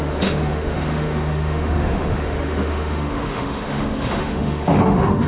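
An engine running steadily with a low hum, a sharp click about half a second in and a loud thump near the end.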